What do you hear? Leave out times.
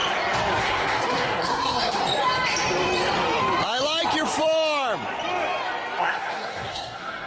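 Basketball bouncing on a hardwood gym court during play, under the steady din of spectators calling out.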